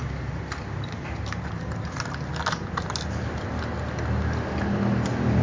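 Several cats eating from plastic dishes: irregular small clicks and crunches of chewing and of muzzles knocking against the containers. A low rumble swells near the end.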